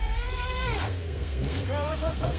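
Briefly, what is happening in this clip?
Electric dirt bike motor whining.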